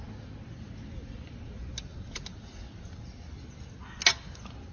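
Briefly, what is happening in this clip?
Scattered sharp metal clicks of a wrench and Allen key working on steel bolts as the seat-block bolts are tightened.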